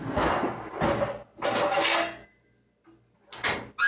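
Metal pans clattering and knocking while someone rummages through a low kitchen cupboard and pulls out a metal pie tin. There is a cluster of knocks in the first two seconds and a louder clatter near the end.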